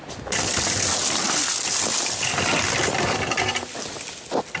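Ice-coated branches and twigs rustling and crackling with a fine, glassy tinkle as someone pushes through them. It starts about half a second in and eases off near four seconds, followed by a single crunching step.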